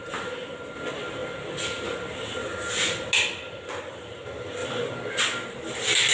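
Metal grille gate rattling and clanking several times, loudest near the end, over a steady mechanical hum.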